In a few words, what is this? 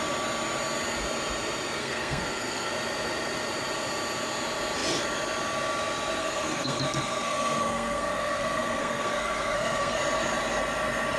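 hair dryer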